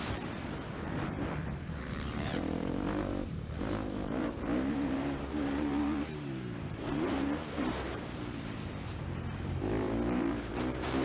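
Motocross bike engine running under hard throttle, its pitch rising and falling again and again with throttle and gear changes over the jumps and straights.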